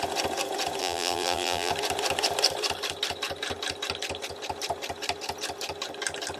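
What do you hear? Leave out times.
Domestic sewing machine stitching continuously at speed during free-motion quilting, the needle striking in a rapid even rhythm.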